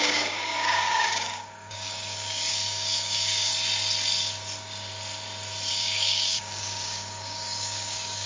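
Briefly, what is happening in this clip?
Wood lathe running while a gouge cuts and shapes a spinning wooden tool handle, a scraping cut.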